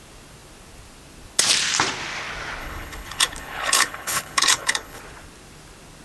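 A single shot from a Ruger American Gen II bolt-action rifle in .223 Remington about one and a half seconds in, with a trailing echo. It is followed by a quick series of sharp metallic clicks as the bolt is worked to eject the case and chamber the next round.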